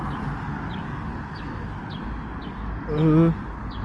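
Street ambience: a steady hum of noise with a short, high, slightly falling chirp repeating about every half second. A brief wavering voice, like a hum, comes about three seconds in.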